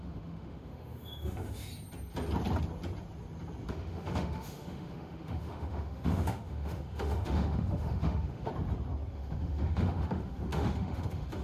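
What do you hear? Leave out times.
Garbage truck engine running steadily under many loud metal clanks and bangs.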